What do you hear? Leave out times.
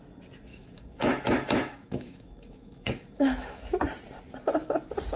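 Dishes and cutlery knocking on a table: a couple of light clicks.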